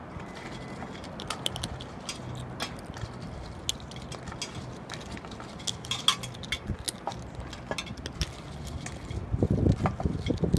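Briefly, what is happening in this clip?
Blue-and-gold macaws cracking sunflower seeds and knocking their beaks against the feeding dish: scattered sharp clicks and cracks.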